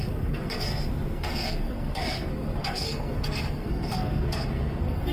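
Metal spatula scraping and clanking on a large flat griddle while stirring and turning frying vegetables, in quick separate strokes about one every half second, each with a short metallic ring.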